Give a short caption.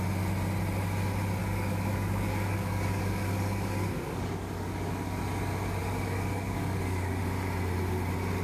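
Crawler bulldozer's diesel engine running steadily under load as it pushes soil.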